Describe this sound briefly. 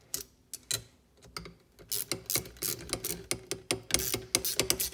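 Clicks and taps of a Hurst short throw shifter's metal and plastic parts being handled and fitted together by hand.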